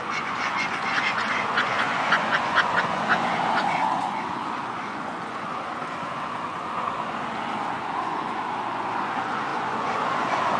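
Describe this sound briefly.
Domestic ducks quacking in bursts.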